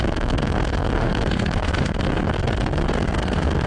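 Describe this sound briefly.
Nissan 240SX's 2.4-litre KA24DE four-cylinder engine, heard from inside the cabin, pulling hard on track: very loud.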